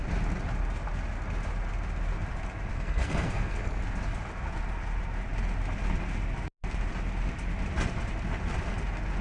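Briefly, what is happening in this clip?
Steady road and wind noise of a vehicle travelling at speed, with a deep rumble underneath.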